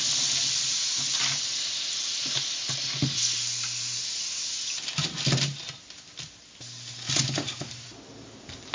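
Potato croquettes deep-frying in hot oil: a steady sizzle, with a slotted spoon stirring them in the pot. About five seconds in the sizzle stops, and a few brief crackles and taps follow.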